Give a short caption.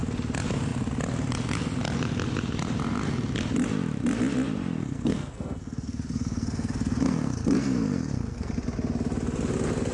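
Dirt bike engine running under way, its revs rising and falling again and again as the bike speeds up and eases off, with wind noise on the microphone.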